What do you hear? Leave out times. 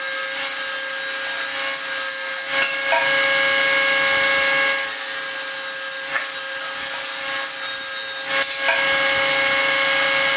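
Steady machine noise.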